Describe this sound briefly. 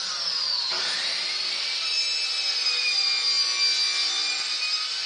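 Cordless circular saw cutting through plywood: a loud, steady motor whine with cutting noise that starts abruptly.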